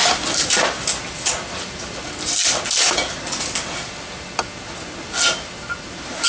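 Lashing being ripped and torn loose by hand: irregular short scratching and tearing noises, a few with a faint squeak, loudest about two and a half seconds in and near the end.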